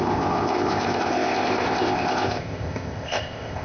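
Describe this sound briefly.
Usha Dream Maker 120 computerized sewing machine stitching the letter M pattern on its own, motor and needle running steadily.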